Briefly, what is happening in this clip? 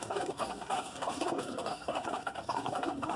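Domestic pigeons moving about in a loft: a steady run of quick scratchy clicks and rustles, with a few low coos.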